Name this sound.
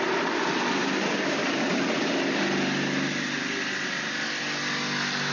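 thermoforming machine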